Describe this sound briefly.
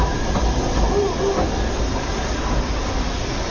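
Passenger coaches of a steam train rolling slowly past close by: a steady rumble of wheels on rail with scattered clicks and a few faint wheel squeals.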